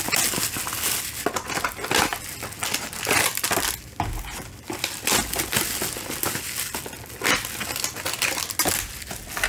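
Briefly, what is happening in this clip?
Plastic-wrapped trading card packs and cardboard hobby boxes crinkling and tearing as they are opened by hand, in irregular sharp crackles.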